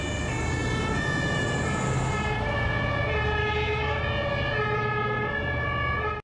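Fire engine sirens sounding in the German two-tone pattern, stepping back and forth between two pitches, over the rumble of the trucks' engines as they drive out on an alarm. The sound cuts off abruptly near the end.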